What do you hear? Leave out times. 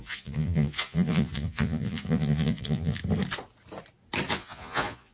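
Pen scratching as it writes on a diamond-painting canvas, among rustles of the canvas being handled.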